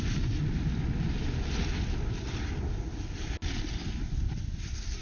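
Wind buffeting a moving action-camera microphone in a loud, steady rumble, with swells of hiss as snowboard edges scrape across packed, groomed snow during turns. The sound drops out for an instant about two-thirds of the way in.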